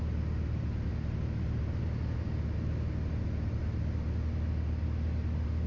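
Piper PA-28RT Turbo Arrow's turbocharged six-cylinder engine and propeller running steadily in flight, heard inside the cabin. A steady low hum with an even hiss above it.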